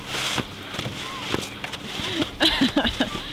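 Short bursts of voices and laughter over a continuous scraping hiss of skis sliding on packed snow, with scattered clicks.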